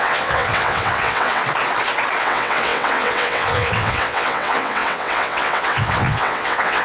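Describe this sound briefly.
Audience applauding, a dense, steady clapping from a crowd.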